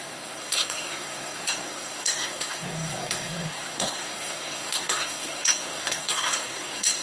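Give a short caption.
Sliced mushrooms and onions frying in butter in a pan, with a soft, steady sizzle. A metal spatula stirs them, giving many sharp clicks and scrapes against the pan.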